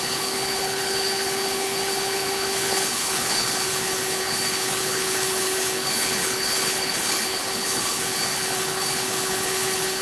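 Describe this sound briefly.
CapSpray turbine HVLP sprayer running with a steady vacuum-like whine, feeding a Titan Maxum II spray gun laying on BIN shellac primer.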